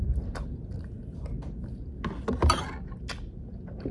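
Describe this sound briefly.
Metal fork and spoon clicking and scraping in a cup of instant ramen, with quiet eating sounds.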